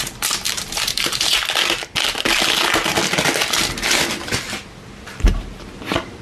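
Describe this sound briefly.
Foil trading-card booster pack being torn open.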